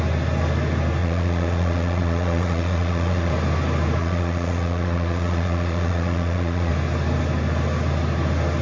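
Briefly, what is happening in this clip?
Borewell drilling rig running at full load.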